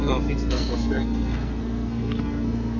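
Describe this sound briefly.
Ford F-150 idling through a true-dual exhaust with high-flow catalytic converters, a steady low drone that holds throughout.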